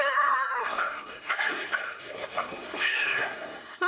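A toddler laughing and squealing in several high-pitched bursts.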